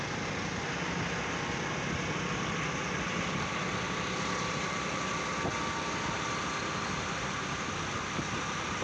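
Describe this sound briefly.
Motorcycle engine running steadily under way, with road noise, heard from on the moving bike.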